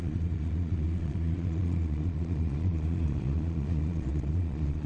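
Steady low rumble of a car heard from inside the cabin while driving: engine and tyres running over a cobbled street.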